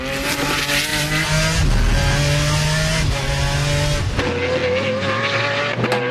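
Aston Martin V12 race-car engine running hard at high revs, its note stepping to a new pitch several times.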